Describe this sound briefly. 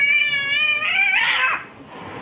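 Cats reacting to their reflections: a few short hisses.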